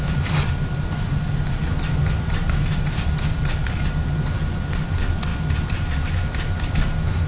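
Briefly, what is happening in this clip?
Paintbrush dabbing and scrubbing acrylic paint on the table-top palette: a faint, irregular run of soft scratchy strokes.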